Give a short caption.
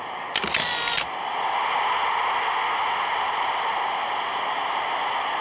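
Steady rushing noise.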